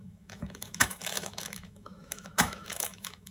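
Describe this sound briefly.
Irregular light clicks and crinkling of plastic packaging being handled, with a dozen or so sharp ticks spread unevenly through it.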